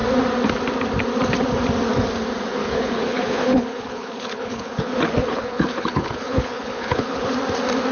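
Bee Weaver honey bees buzzing in a loud, steady hum in the air around an opened hive, stirred up by the inspection. A few short knocks, the sharpest about three and a half seconds in.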